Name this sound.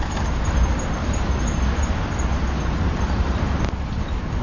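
insect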